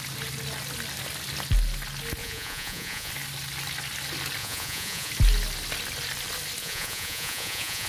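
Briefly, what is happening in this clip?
Whole tilapia frying in hot oil in a wok.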